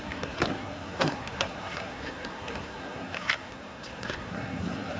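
Outdoor car-show background: a steady low hum under general noise, broken by a few short, sharp clicks and knocks.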